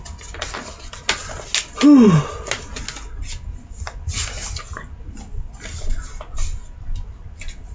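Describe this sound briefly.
Paper being handled: pages of a joke book rustling and being turned, heard as scattered crisp rustles and clicks.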